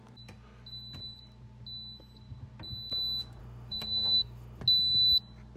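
Kenmore Elite refrigerator's door-alarm speaker beeping: short high-pitched beeps about once a second, each about half a second long, getting louder with each beep. The beeping will not stop because the door alarm is busted.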